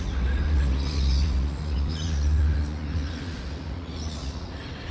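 A low engine rumble of a passing vehicle, with a steady hum in it, swells over the first couple of seconds and then eases off. A few faint, short bird chirps sound above it.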